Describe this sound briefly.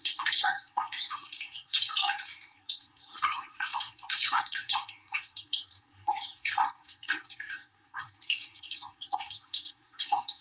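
Cats lapping water from a small bowl: faint, irregular wet laps and drips.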